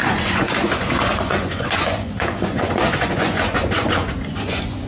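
Paper flour bag crinkling and rustling as it is handled and flour is scooped out with a metal measuring cup: a run of quick crackles that dies down about four seconds in.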